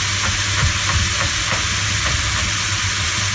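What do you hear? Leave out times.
Diced pancetta frying in oil in a wok, sizzling steadily. A few short light clicks and knocks stand out from it now and then.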